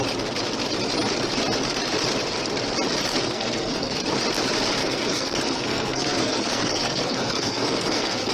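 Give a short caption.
Car tyres rolling over a loose gravel road: a steady crackling road noise with frequent sharp knocks of stones flicked against the car's underbody.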